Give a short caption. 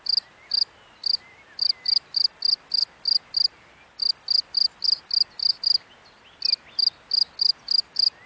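A cricket chirping.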